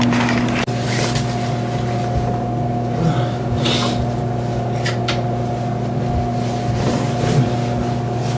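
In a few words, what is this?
door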